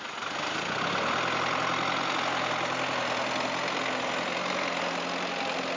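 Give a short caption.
MTZ-82.1 tractor's four-cylinder diesel engine running steadily under load while pulling a mounted three-furrow plough through wet soil.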